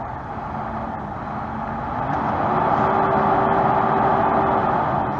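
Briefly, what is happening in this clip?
Diesel engine of a heavily loaded truck pulling up a steep ramp under load.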